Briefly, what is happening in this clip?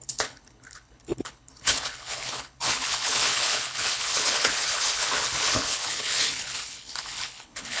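A few light clicks.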